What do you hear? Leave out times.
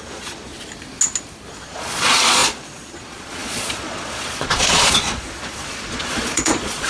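Handling noise.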